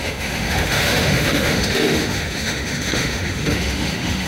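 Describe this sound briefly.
Freight train of open high-sided coal wagons rolling past close by: a steady rumble of steel wheels on rail, broken by frequent irregular clacks and knocks from the wheelsets and couplings.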